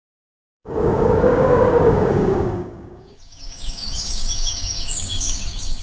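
Birds chirping, many quick high calls over a low steady rumble, starting about halfway through. Before them, about two seconds of even noise with a faint tone that rises and falls.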